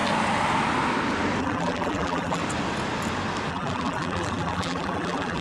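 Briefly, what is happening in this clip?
Road traffic noise: a steady hum of vehicles on the highway.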